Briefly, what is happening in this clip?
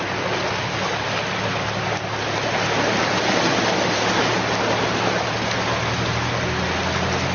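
Sea water washing against a rocky shore, a steady rushing noise.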